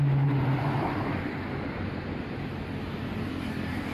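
Road traffic: a vehicle passing close with a steady low engine hum that is loudest at the start and fades about a second in, then an even wash of traffic noise.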